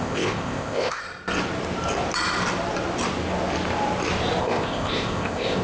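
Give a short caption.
Close-up eating noises: chewing lomi noodle soup, with a metal spoon and fork clinking and scraping against a glass baking dish in short, irregular clicks over a steady low hum.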